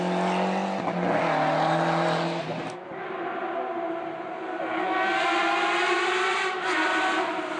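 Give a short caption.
Historic rally cars driven hard through tarmac hairpins one after another, among them a Fiat Uno and a Lancia Stratos. Their engines rev up and down through the gears.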